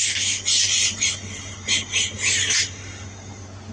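Kitchen knife drawn repeatedly through a knife sharpener: quick rasping strokes, about three a second, that stop about three seconds in.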